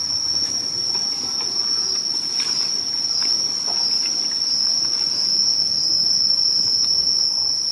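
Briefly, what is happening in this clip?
Steady high-pitched insect chorus, one unbroken tone throughout.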